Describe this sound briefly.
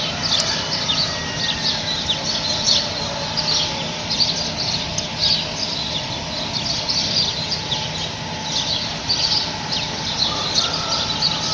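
Steady rain, full of small rapid drop ticks, with birds chirping throughout and a few faint calls now and then. A low steady hum runs underneath.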